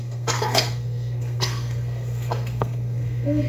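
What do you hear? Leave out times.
Scattered sharp clicks and knocks over a steady low hum.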